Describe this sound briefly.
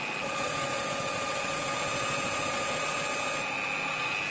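Drill press boring into plywood with a spade bit.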